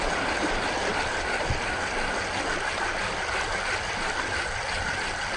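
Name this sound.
waves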